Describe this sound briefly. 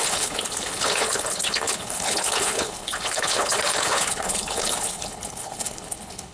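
Water poured from a kettle into a tumble dryer's lint-clogged condenser unit, splashing and trickling through it to rinse out dried lint.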